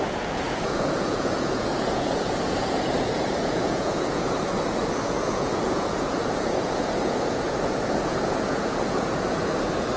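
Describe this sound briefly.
Steady rushing of a shallow creek flowing over rocks and riffles.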